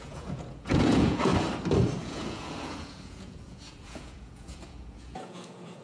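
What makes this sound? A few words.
cordless drill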